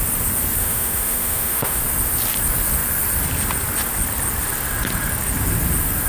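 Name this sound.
football catch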